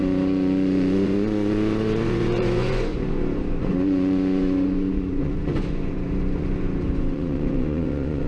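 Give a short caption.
Hyundai Genesis Coupe's 3.8-litre V6, straight-piped with J2 headers and a CNT catback, heard from inside the cabin while driving. The engine note climbs slowly in pitch as the car pulls through the gears and drops back at each of a few gear changes.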